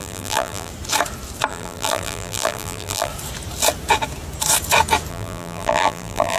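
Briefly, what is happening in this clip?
Knife chopping fresh herbs on a wooden board.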